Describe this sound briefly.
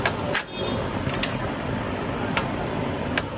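Metal spatulas clinking and scraping on a flat-top griddle as chopped meat is turned, sharp irregular clicks over a steady sizzle.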